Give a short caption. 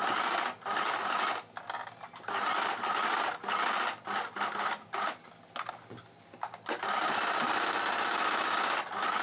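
Electric sewing machine stitching a curved seam through three layers of fabric in many short stop-start runs.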